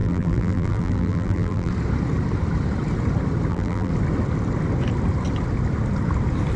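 Steady wind noise on the microphone mixed with the wash of the sea: an even, low-heavy hiss with no distinct events.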